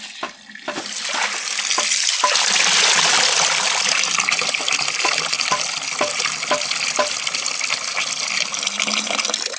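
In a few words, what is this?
running water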